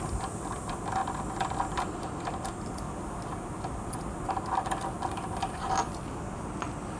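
Light, irregular metallic clicks and taps of a socket and extension bar being handled and fitted to the brake caliper bolts, with a few sharper clicks around the middle.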